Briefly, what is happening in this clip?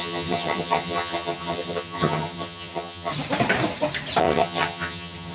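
Chickens clucking in a string of short calls.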